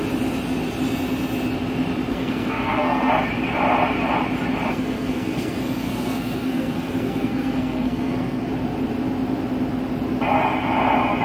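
Steady mechanical hum with a constant low tone inside a Comansa 290 tower crane's operator cab. Two short bursts of higher, narrower sound break in, about two and a half seconds in and again near the end.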